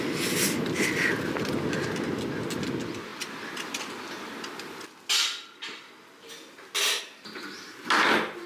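A low rumbling noise that stops about two and a half seconds in, then three short clunks of a public toilet stall door and its lever lock being handled, the last and loudest near the end.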